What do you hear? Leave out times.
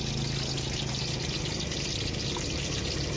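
Battered bananas and sweet potato deep-frying in a wok of hot oil: a steady sizzle full of fine crackles.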